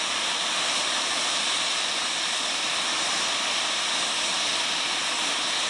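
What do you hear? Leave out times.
Safety valves of S15 4-6-0 steam locomotive No 847 blowing off: a loud, steady, high hiss of escaping steam that carries on without a break. The valves lift when the boiler reaches full working pressure.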